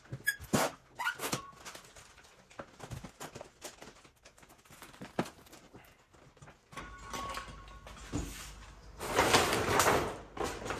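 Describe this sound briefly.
Vinyl wrap film crinkling and rubbing in scattered short bursts as it is worked by hand over a car fender.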